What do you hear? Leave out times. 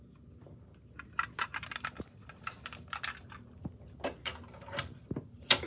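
Small clicks and taps of a diecast stock-car model being handled and set down.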